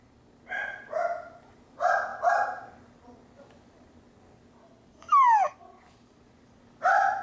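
Dog barking off camera in three pairs of short, quick barks, with one brief falling whine in the middle.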